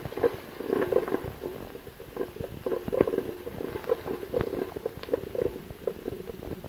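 Onions frying in a stainless steel pot, stirred with a wooden spoon: irregular scraping and light knocks of the spoon against the pot over a soft sizzle.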